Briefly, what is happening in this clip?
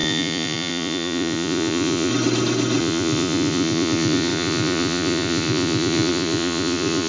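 Gryphon C-40 diamond band saw running, its thin diamond blade grinding through a glass bottle over a steady motor hum.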